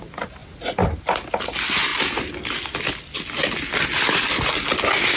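Rustling and crinkling of a rolled, plastic-covered diamond-painting canvas being slid out of its cardboard box and unrolled by hand, with irregular soft scrapes and taps and one sharper knock about half a second in.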